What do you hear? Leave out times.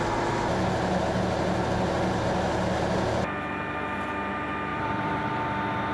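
Steady running noise of airfield ground-support vehicles and equipment, with a steady whine over a low engine rumble. The sound changes abruptly several times.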